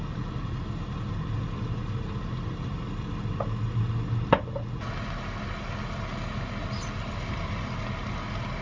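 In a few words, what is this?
frying food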